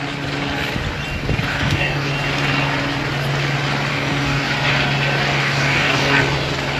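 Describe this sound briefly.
An engine running with a steady low drone.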